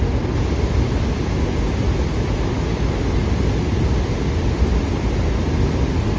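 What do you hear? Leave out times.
Steady, even noise of falling water.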